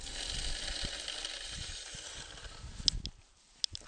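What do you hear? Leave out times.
Road bike rolling along a country road, with wind buffeting the camera microphone and tyre noise.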